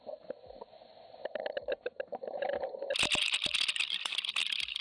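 Underwater river sound picked up by a submerged fishing camera: a faint hum with scattered clicks and rattles, then, about three seconds in, a sudden louder rushing hiss thick with sharp clicks.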